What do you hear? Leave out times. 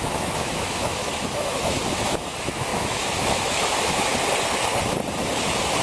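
Strong wind buffeting the microphone over choppy river water, with small waves lapping and breaking on a sandy shore.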